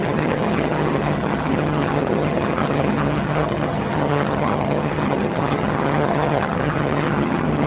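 Air ambulance helicopter at low hover, its rotor and turbine running steadily, with a high, steady whine over the rotor noise.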